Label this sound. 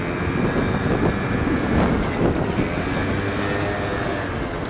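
moped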